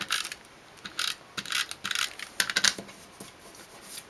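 Adhesive tape runner being pressed and drawn across small paper cut-outs, laying glue: a string of short, scratchy strokes.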